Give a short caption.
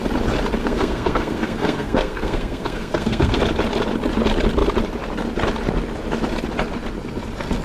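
Mountain bike descending a rough, stony trail.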